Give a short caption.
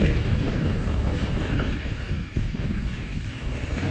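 Wind buffeting an action camera's microphone during a fast mountain-bike descent, mixed with mountain-bike tyres rolling over a dry dirt and gravel trail and the bike's small knocks and rattles.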